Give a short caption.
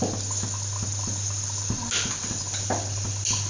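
Samosas frying in hot oil in a metal kadhai.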